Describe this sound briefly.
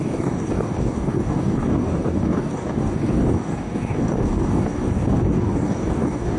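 Wind buffeting the microphone of a moving motorcycle, a loud uneven rumble over the engine and road noise.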